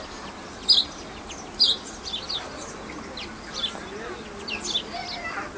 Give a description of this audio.
"Three of Life", Désert du Barhain, ambiance à "l'intérieur de l'arbre" et de son foisonnement de branches